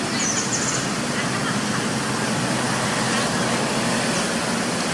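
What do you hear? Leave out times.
Steady outdoor background hiss.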